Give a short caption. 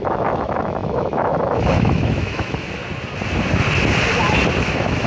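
Wind buffeting the microphone over river water, the sound changing abruptly several times.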